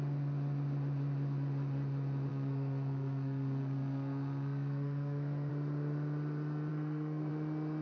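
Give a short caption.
Rally car engine running steadily under load, heard inside the cabin. Its pitch rises gradually, eases back.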